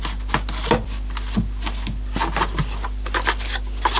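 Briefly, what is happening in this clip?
Irregular small clicks and taps of hard plastic being handled: a small screwdriver and cloth working around and wiping the plastic cyclone housing of a Dyson V7 cordless vacuum, over a steady low hum.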